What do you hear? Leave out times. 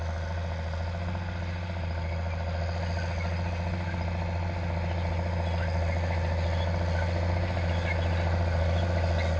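A John Deere 7820 tractor's diesel engine runs steadily under load while it pulls a Horsch disc cultivator through stubble, growing louder as it passes close. The cultivator's discs and tines rattle and crackle as they work the soil.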